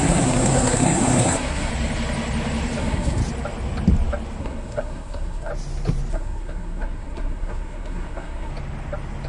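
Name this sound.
truck engine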